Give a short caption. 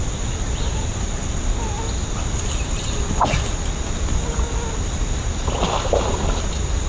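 Swamp insects trilling steadily at a high pitch, with scattered clicks and knocks from fishing tackle as a rod is cast and worked.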